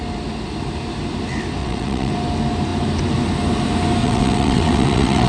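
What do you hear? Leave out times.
WAG-9 electric locomotive running past on the rails.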